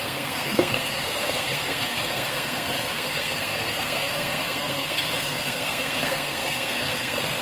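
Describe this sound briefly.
Steady rush of tap water pouring into a plastic basin.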